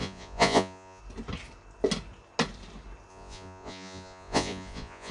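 Cookware being handled: about six sharp knocks and clacks of utensils against a cooking pot, coming at uneven intervals.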